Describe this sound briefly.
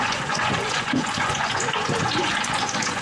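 Breaded chicken deep-frying in hot oil: a faint, steady sizzle full of fine crackles.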